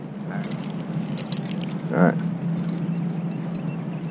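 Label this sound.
child's voice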